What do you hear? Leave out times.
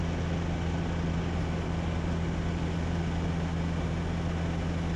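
Nissan truck's diesel engine running at a steady idle, powering the Socage boom lift's hydraulics while the platform moves: a low, even drone.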